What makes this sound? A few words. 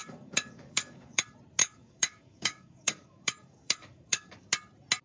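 hammer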